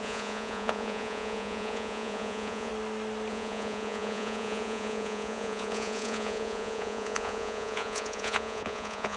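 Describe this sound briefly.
Fax machine receiving and printing an incoming fax: a steady motor whir and hum with occasional mechanical clicks.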